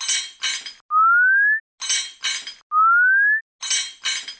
Cỗ Máy Hoạt Hình
Audacity:
• Copy 1 from 1.619s to 2.030s
• Copy 2 from 5.480s to 5.879s
• Create→Add New→Stereo track (right)
• Paste copy 1 (at 0.000s)
• Paste Copy 2 (at 0.410s)
• Generate→Silence… (at end: 0.810s)
Duration: 00h 00m 00.100s
• Generate→Chirp... (at 0.910s)
- Waveform: Sine
- Start
Frequency: 1200
Amplitude: 0.7
- End
Frequency: 1800
Amplitude: 0.4
- Interpolation: Linear
- Duration 00h 00m 00.700s
• Effect→Fade In (from 0.910s to 0.982s)
• Effect→Fade Out (from 1.540s to 1.610s)
• Generate→Silence… (at end:1.610s)
Duration: 00h 00m 00.200s
• Effect→Repeat
Number of repeats to add: 9